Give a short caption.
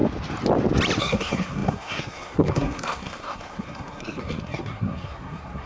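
Belgian Tervuerens playing rough: short, high-pitched yelps in three quick bouts, over rustling and thumping of paws on the forest floor.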